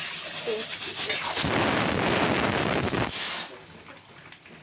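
Phone microphone rubbed and knocked as the phone is handled: a loud rumbling scrape for about a second and a half near the middle. Under it is the hiss of chicken frying in a wok.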